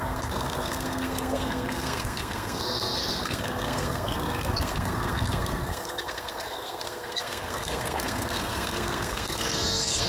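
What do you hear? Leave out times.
Ducks and other birds calling now and then over a pond's steady outdoor background.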